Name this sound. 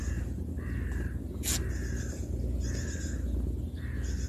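crow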